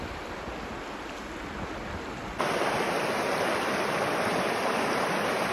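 Rushing water of a shallow mountain river running over rocks, a steady rush. At first it is fainter, under a low rumble. About two and a half seconds in it turns suddenly louder and closer, at a cut to a shot near the water.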